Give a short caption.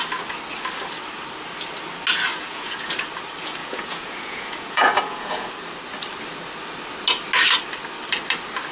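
Metal utensils clinking and scraping against a serving bowl and a stainless steel pot as food is dished up. The clinks are scattered and irregular, with a few short scrapes.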